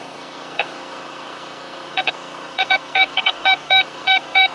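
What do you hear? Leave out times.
Quest Q20 metal detector beeping at a target.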